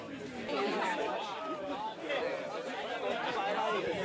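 Several people talking, indistinct chatter with no clear single voice.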